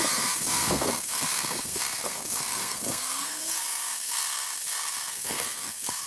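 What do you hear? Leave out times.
Wagner Control Pro 250M airless paint sprayer in use: the pump runs with a rhythmic mechanical clatter under the steady hiss of paint atomising from the spray tip on the extension wand.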